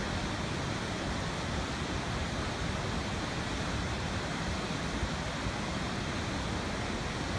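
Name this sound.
waterfall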